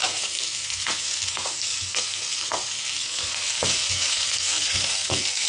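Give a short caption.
Boiled potatoes and onion masala frying in a granite-coated pot with a steady sizzle while a wooden spatula stirs and breaks them up, knocking irregularly against the pot.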